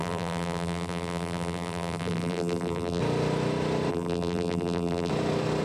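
Motorcycle engine running, with a rough drone that turns into a louder, steadier drone about two seconds in.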